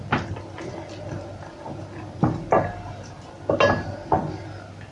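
Wooden spoon knocking against the sides of a small stainless steel pot while stirring nettles in water: about six light, sharp taps spread unevenly, with two close pairs past the middle.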